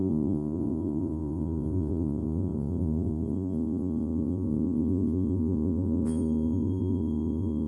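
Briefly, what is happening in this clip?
A gong droning in a sustained, shimmering wash of overlapping low tones, swelling and easing in slow waves.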